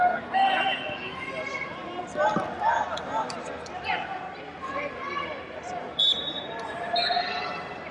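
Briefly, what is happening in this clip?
Wrestling arena sound: voices and shouts echo around a large hall, with scattered thuds and slaps from the mats.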